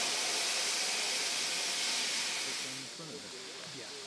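Loud steady hiss of steam venting from two GWR Prairie tank locomotives standing under steam. It drops away abruptly about three seconds in.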